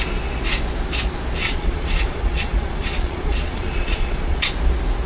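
Nitrile-gloved hands turning and rubbing a small cylindrical metal part of a holographic sight: faint short rasps about twice a second, with one sharper click near the end.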